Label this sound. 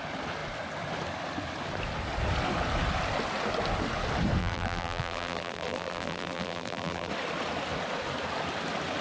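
creek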